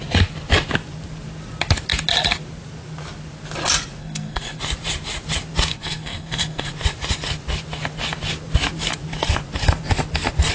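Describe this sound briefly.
Pressed eyeshadow being scraped and crushed out of plastic palette pans with a small pointed tool: quick, irregular scratching and clicking in bursts, with short pauses between.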